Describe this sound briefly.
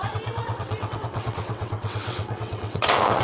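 Honda TMX155 single-cylinder motorcycle engine idling with a steady, even low pulse.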